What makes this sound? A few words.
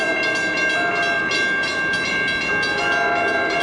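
train horn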